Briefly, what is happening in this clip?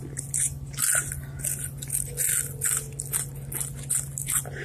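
Close-up crunching and chewing of crunchy puffed hot chips: irregular sharp crunches from bites, with quieter chewing between them.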